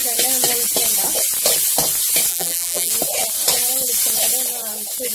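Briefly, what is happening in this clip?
Sliced onion and garlic sizzling in coconut oil in a steel pan, stirred with a spatula that scrapes and taps the pan.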